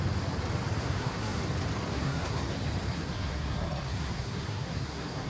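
A steady low rumble of outdoor background noise with no distinct sounds standing out, easing off slightly near the end.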